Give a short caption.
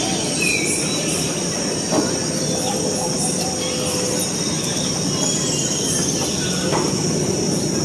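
Insects trilling steadily at two high pitches, with birds calling in short, repeated downward notes and a few sweeping whistles.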